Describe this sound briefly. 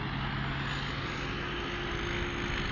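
Rice combine harvester running steadily as it harvests, a constant engine drone with machinery noise over it.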